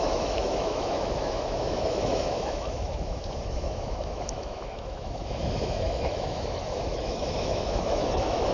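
Shallow seawater washing and sloshing, with wind buffeting the microphone: a low, steady rushing noise.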